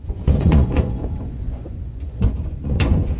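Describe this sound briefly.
Knocks, clicks and rustling of equipment being handled on a table, over a low rumble.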